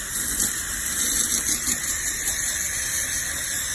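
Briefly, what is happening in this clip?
Low-pressure stream of water from a garden hose nozzle spraying onto the fins of a heat pump's outdoor coil and splashing off the metal: a steady spray sound throughout.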